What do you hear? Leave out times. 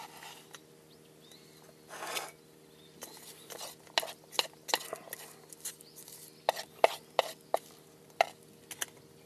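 Eating utensils clinking, tapping and scraping against dishes and cookware in a long irregular string of light clicks.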